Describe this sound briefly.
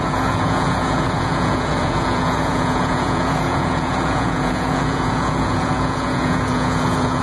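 John Deere tractor's diesel engine running steadily, heard from inside the cab while driving.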